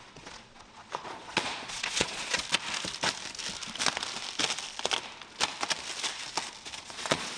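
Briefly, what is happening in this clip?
Plastic stretch wrap being pulled and torn off a pallet of cardboard boxes, crinkling and crackling.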